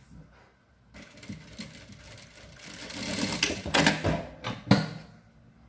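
Jack industrial sewing machine stitching satin bias binding onto tulle. It starts about half a second in, speeds up into a fast steady rattle, and stops about four and a half seconds in, with a couple of sharp knocks near the end.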